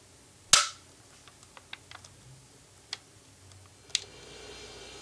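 One sharp, loud clack of kitchenware, such as the glass mixing bowl or spatula knocking against a hard surface, about half a second in. A few light clicks and taps follow, and a faint steady hum comes in near the end.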